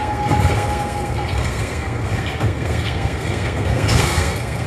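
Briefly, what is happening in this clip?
Interior of a New Flyer XD40 city bus on the move: a steady low engine and road rumble.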